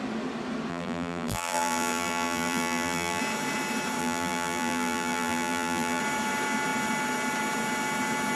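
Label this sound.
welding arc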